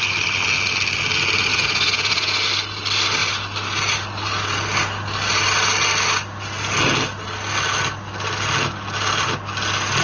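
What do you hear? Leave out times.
Wood lathe running with a steady hum while a hand-held flat scraper cuts the face of a spinning palm-wood piece, giving a rasping scrape.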